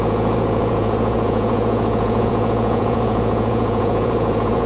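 Beechcraft Sundowner's four-cylinder Lycoming engine and propeller droning steadily on final approach, heard from inside the cockpit.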